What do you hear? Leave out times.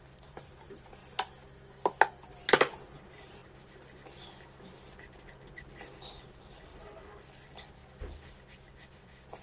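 A cloth rubbing and scrubbing by hand around the inside of a tarnished copper bowl.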